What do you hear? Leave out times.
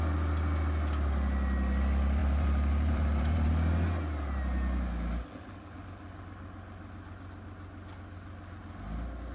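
Agrifull 100DT tractor's diesel engine working under load as it pulls a five-shank subsoiler through the ground, with its loud exhaust note.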